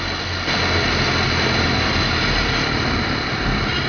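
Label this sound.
motorcycle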